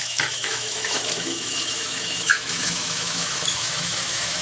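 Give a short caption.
Tap water running into a plastic bucket as it is rinsed out and refilled. A few knocks from the bucket being handled break through the water noise.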